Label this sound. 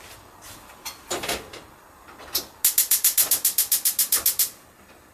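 coffee beans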